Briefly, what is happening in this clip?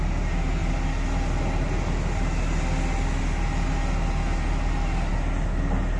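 Volvo EC950E crawler excavator's diesel engine and hydraulics working steadily as it digs into the rock face, with a thin whine that comes and goes over a constant low engine drone.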